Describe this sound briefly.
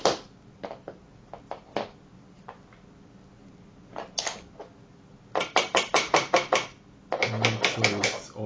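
Small claw hammer tapping glued plywood uprights into pre-cut holes in a plywood plate.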